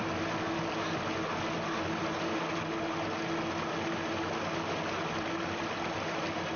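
Steady rushing noise with a constant hum running under it.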